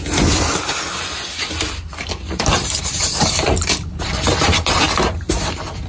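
Paper packaging rustling and crinkling as cards and wrapping paper are handled, with a few sharper crackles in the second half.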